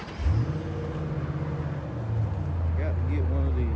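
A car engine catches about half a second in, its pitch sweeping briefly up, then settles into a low, steady idle.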